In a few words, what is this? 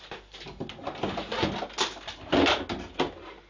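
handling noise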